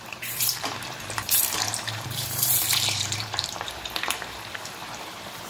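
A green pigeon pea (lilva) dhekra fritter deep-frying in hot peanut oil, just added. The oil sizzles and crackles steadily as it bubbles up around the fritter.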